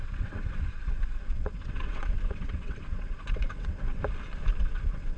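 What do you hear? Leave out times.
Mountain bike riding down dirt singletrack: steady low rumble of tyres and wind buffeting on the microphone, broken by sharp clatters of the bike over rough ground.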